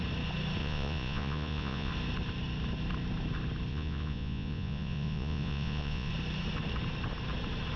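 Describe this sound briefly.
Motorcycle engine running at a steady speed on a gravel road, with tyre noise and scattered small ticks of gravel.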